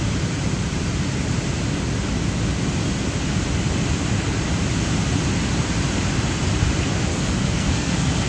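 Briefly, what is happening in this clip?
Floodwater pouring through the open gates of a river dam and churning in the river below: a loud, steady, unbroken rush of water.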